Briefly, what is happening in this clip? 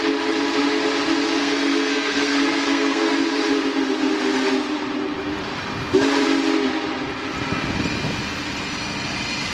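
Union Pacific 4014 Big Boy steam locomotive's whistle blowing a steady multi-note chord.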